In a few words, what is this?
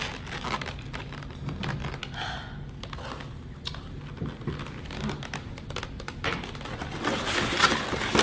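takeout packaging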